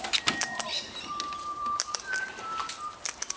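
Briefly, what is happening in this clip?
Sulphur-crested cockatoo eating seed from a hand, its beak cracking the seed in many small clicks.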